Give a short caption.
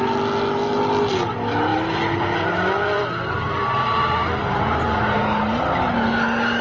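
Several drift cars in a tandem drift, engines held at high revs with tyres squealing and skidding; the engine notes dip and climb back several times.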